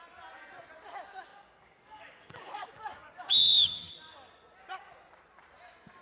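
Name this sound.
boxing bell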